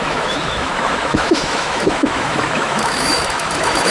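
Steady rush of a shallow river running over rocks. Four short low thumps come in two quick pairs in the middle, and a faint high steady whine comes in near the end.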